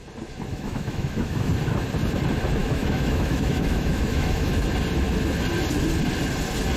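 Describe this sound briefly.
Virginia & Truckee No. 25 steam locomotive rolling along the track, a steady rumble of wheels and running gear on the rails.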